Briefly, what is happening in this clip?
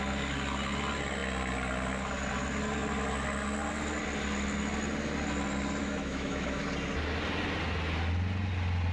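Truck diesel engines running and revving under load, the pitch rising and falling.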